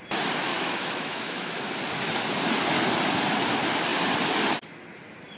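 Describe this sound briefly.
Cicadas buzzing steadily in trees, a continuous high-pitched drone.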